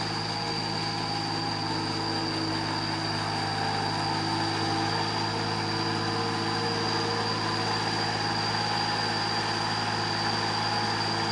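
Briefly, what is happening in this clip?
Kubota L3408 diesel tractor on cage wheels running steadily under load while dragging a levelling board through a flooded rice paddy.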